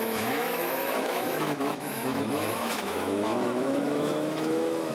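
Off-road buggy engine revving hard, its pitch rising and falling repeatedly as it claws up a steep dirt bank.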